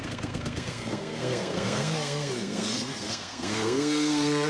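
Dirt bike engine chugging at low revs, then revving up and down in repeated swells as the throttle is worked on a steep climb, held high near the end.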